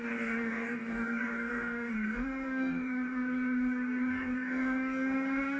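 Sportbike engine on track at high revs, heard from on board, its note held fairly steady with a short dip in pitch about two seconds in, then climbing slowly as the throttle opens.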